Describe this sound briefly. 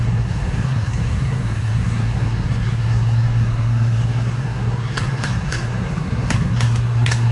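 A steady low motor hum with scattered sharp clicks.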